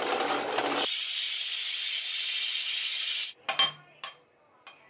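Electric mixer grinder running loud, grinding soaked red chillies, ginger and garlic into a paste. About a second in it gives way abruptly to a steady high hiss that cuts off sharply, followed by a few clicks of a spoon against a glass.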